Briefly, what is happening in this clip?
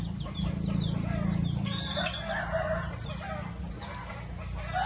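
Chickens clucking and calling, with many short calls in quick succession over a steady low rumble.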